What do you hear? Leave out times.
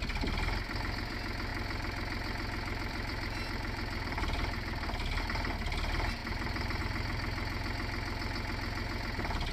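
Farm tractor's diesel engine running under load with its wheels sunk in deep mud.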